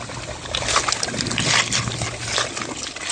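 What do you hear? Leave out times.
Groenendael shepherd dogs wading and trotting through shallow river water: scattered splashes and trickling water.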